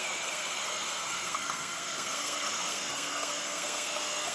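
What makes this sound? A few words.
stand mixer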